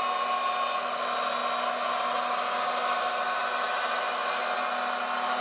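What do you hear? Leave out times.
RC hydraulic excavator's electric pump whining steadily while the arm and bucket are lowered, a motor-driven whir with several steady tones.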